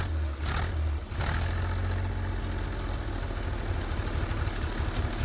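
Large WWII German armoured vehicle's petrol engine running loud just after starting, with a few quick surges of revs in the first second and a half, then running steadily with a low, uneven beat.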